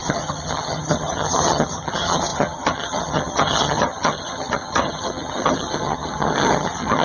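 Wire grill brush scrubbing the grates of a hot gas grill: a continuous scratchy rasp with many irregular sharp metallic clicks as the brush knocks across the bars.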